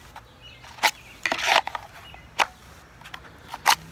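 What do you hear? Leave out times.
A Glock pistol being pushed into and pulled out of a hard plastic IWB holster: about half a dozen sharp clicks, some doubled, as the holster's retention snaps over the gun with a positive click.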